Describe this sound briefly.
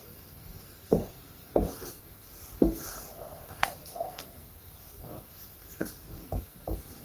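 Wooden spoon stirring thick rice pudding in a metal pan: irregular scrapes and soft knocks of the spoon against the pan's bottom and sides, a dozen or so, spaced unevenly.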